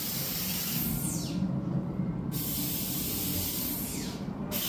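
Hissing steam effect in the Nautilus engine room, let off in repeated blasts about every two and a half seconds, each starting sharply and fading away, over a low steady machinery hum.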